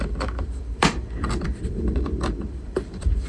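Small screwdriver prying under the plastic-welded tabs of a laptop keyboard: faint scraping with a few sharp clicks, the loudest about half a second in.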